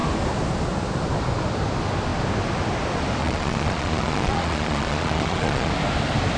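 Steady rush of water from a waterfall and rocky stream, an even noise with no breaks.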